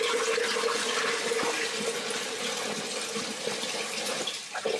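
Water running from a tap into a container, filling feed tubs with water to soak food into slop, with a steady tone over the rush of the water. The flow dips briefly near the end, then picks up again.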